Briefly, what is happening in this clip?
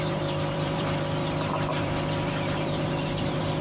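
Vorwerk chickens clucking softly now and then, with faint short high chirps over a steady hum.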